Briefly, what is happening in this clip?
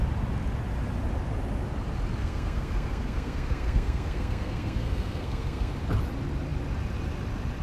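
Outdoor parking-lot ambience: a steady low rumble of road traffic mixed with wind on the microphone.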